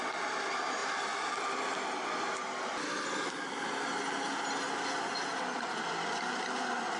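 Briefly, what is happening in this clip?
A SHACMAN dump truck's diesel engine running as it drives through mud, with wind on the microphone.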